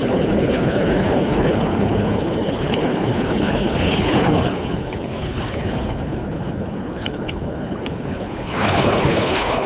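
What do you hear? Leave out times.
Ocean surf washing in around the feet in shallow water, a steady rush that swells louder several times as waves break and sweep in, with wind buffeting the microphone.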